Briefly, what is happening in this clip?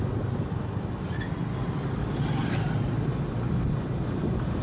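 Busy town street traffic: a steady rumble of engines and tyres from passing cars, motorcycles and auto-rickshaws.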